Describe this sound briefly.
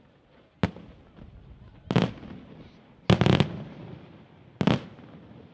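Aerial firework shells from a Senatore Fireworks display bursting one after another, each a sharp bang with a short trailing tail.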